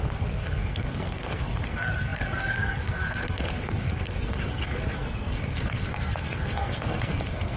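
A group of cats eating cooked rice from a metal tray: many small, quick clicks of chewing and lip-smacking, over a steady low rumble. A brief faint high call sounds about one and a half to two and a half seconds in.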